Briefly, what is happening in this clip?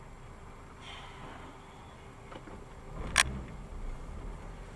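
Steady vehicle road noise.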